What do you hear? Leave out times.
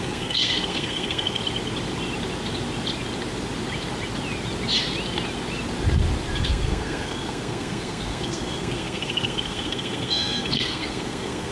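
Small birds calling: scattered high chirps and several short buzzy trills, over a steady low background hum of outdoor noise.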